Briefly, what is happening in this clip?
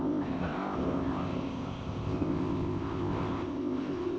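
Husqvarna 250 four-stroke motocross bike engine revving up and down repeatedly as it is ridden, heard from the rider's helmet camera.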